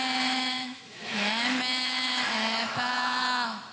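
A voice chanting a Burmese Buddhist verse of loving-kindness and merit-sharing in long, held, drawn-out notes, with a short break about half a second in.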